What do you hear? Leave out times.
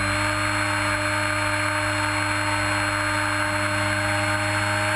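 Motor and propeller of an RC model Trojan T-28, heard from onboard.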